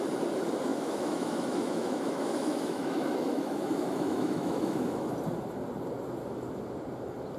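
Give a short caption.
Two coupled EN57 electric multiple units running past on the track.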